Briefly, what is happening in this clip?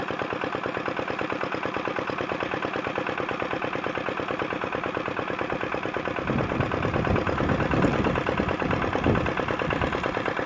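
An engine running steadily at an even speed, with a fast regular pulse.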